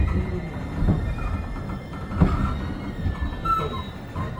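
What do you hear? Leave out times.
E231-series electric train slowing to a stop, with short brake squeals and knocks from the running gear.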